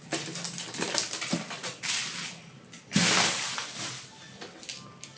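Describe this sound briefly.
Cardboard phone box and its plastic seal being handled and opened.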